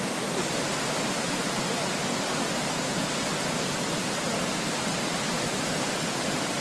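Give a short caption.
Ouzoud Falls, a tall waterfall, pouring down into its gorge: a loud, steady rushing of falling water that doesn't let up.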